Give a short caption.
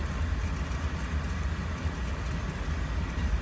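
Cabin noise inside an Airbus A380 taxiing: a steady low rumble from the wheels and the Rolls-Royce Trent 900 engines at low thrust, with a faint steady whine.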